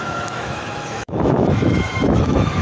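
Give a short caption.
Steady mechanical hum and rumble with faint held tones.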